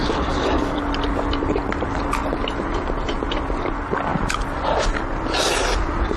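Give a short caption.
Close-up biting and chewing of a chocolate-coated mousse cake: wet mouth clicks and smacks.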